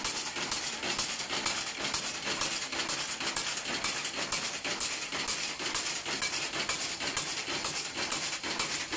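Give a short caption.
Homemade belt-driven mechanical power hammer running, its ram striking metal in a rapid, steady rhythm of clanking blows.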